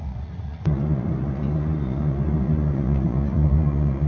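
Electric Tesla Cybertruck on the move: a steady low rumble of road and wind noise heard from inside the cab, which jumps louder about a second in.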